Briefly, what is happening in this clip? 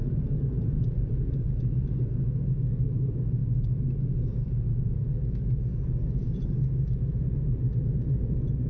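Steady low rumble of engine and road noise inside the cabin of a moving car.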